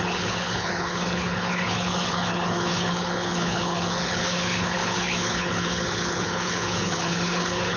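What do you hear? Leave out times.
Combine harvester running steadily as it cuts and threshes red fescue, its engine and threshing machinery giving a constant hum.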